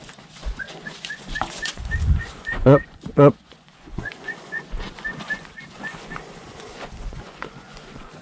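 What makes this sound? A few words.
animal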